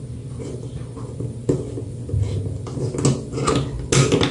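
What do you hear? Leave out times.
Scattered clicks and knocks of a portable washer's quick-connect hose coupling being worked onto its faucet adapter by hand, several sharp knocks among them.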